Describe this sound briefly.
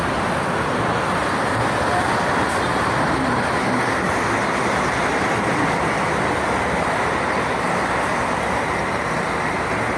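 Steady city road traffic heard from above, a continuous hum of cars and motorbikes passing on a multi-lane road with no single vehicle standing out.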